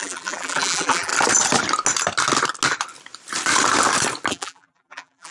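Large white plastic bag crinkling and rustling as it is lifted and handled, with sharp clicks and clinks mixed in. It stops about four and a half seconds in.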